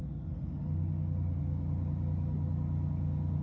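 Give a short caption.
Detroit Diesel 6V71TA turbocharged two-stroke V6 marine diesel dropping back from a high-RPM run-up in neutral.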